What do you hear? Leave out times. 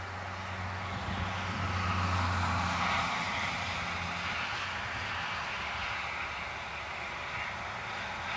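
Passing motor traffic.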